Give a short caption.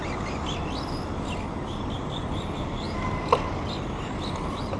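Small electric radio-controlled cars running around a course on painted concrete, their motors giving short rising and falling whines over a steady low rumble.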